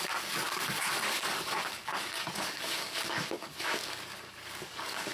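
Plastic bubble wrap rustling as it is dragged out of a cardboard box, with styrofoam packing peanuts spilling and tumbling onto the cardboard in an irregular run of small clicks and taps. There is one sharper tap a little past halfway.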